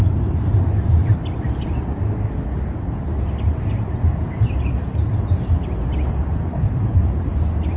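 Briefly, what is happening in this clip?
Outdoor ambience: a steady low rumble, with faint short bird chirps now and then.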